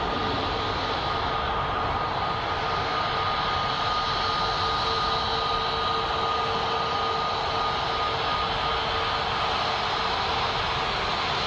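Jet engines of a Saudia Airbus A320neo-family airliner at taxi power: a steady turbofan rush with a constant high whine and a lower steady hum over it.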